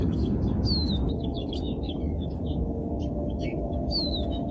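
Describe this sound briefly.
Small finches calling and twittering: short, sharp falling chirps repeated many times throughout.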